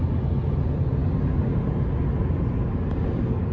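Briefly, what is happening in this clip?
Steady road noise and engine drone inside the cabin of a car travelling at freeway speed, a continuous low rumble.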